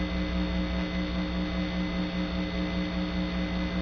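Steady electrical hum with hiss, several fixed tones held without change, and no other sound.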